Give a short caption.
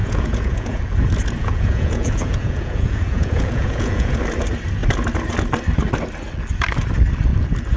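Mountain bike descending a rough dirt trail at speed: wind buffeting the action camera's microphone over a constant rumble of tyres on dirt and rocks, with frequent rattles and knocks from the bike's chain, frame and suspension.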